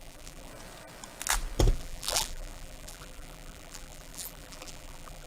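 A Bowman Chrome Sapphire Edition trading-card pack being torn open: two short rips of the wrapper, a little under a second apart, about one and a half seconds in, with faint crinkling around them.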